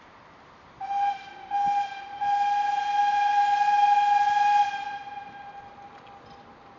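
Narrow-gauge steam locomotive whistle: two short toots, then one long blast of about two and a half seconds on the same steady high note, dying away over a couple of seconds.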